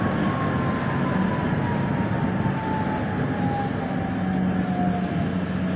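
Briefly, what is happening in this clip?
Steady rumbling of an electric tram in motion, heard from inside the car.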